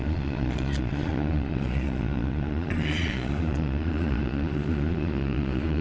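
Wind buffeting the phone's microphone: a steady low rumble, with a few faint clicks from handling the rod and fish.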